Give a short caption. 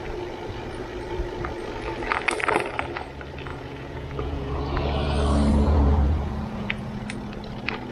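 Mountain bike rolling over a dirt and gravel path: tyre crunch and rattling of the bike, with scattered sharp clicks.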